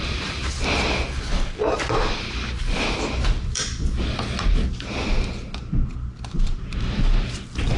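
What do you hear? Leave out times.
Workshop handling noise of tools and fork parts: scattered clicks and knocks.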